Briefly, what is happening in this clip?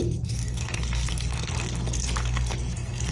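Soft, crunchy dyed gym chalk blocks being squeezed and broken by hand in a bowl of chalk powder: a long run of soft crunching and crumbling.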